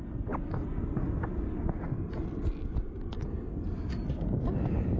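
Wind rumbling on the microphone over choppy water lapping at a kayak, with scattered small clicks and knocks.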